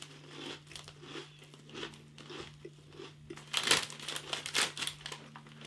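Plastic snack bag of Jacob's Mini Cheddar Sticks crinkling as it is handled, in irregular crackles close to the microphone, loudest in a cluster about three and a half seconds in.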